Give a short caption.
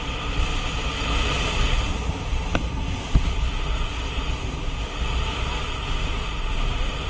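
Wind buffeting the microphone of a helmet camera on a moving motorcycle, with the engine running underneath.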